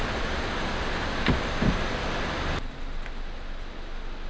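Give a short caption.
Steady low rumble and hiss around a parked car with its door open.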